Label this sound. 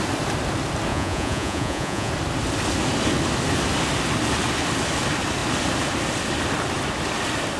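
surf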